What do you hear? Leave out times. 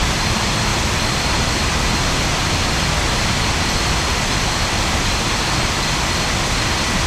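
Steady hiss and hum of a city at night.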